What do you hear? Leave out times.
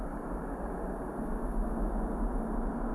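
Car driving.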